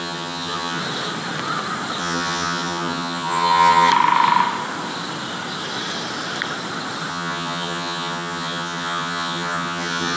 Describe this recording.
Vassar Farm, mild winter day after fresh snow, snowshoeing through woods: woodpecker, dripping snowmelt from trees, distant birds, cars